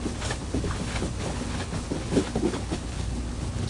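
Soft footsteps and puppy paw-falls on carpet, about two a second, during heel walking. Just before the end a sharp, loud double click of a dog-training clicker marks the puppy's sit.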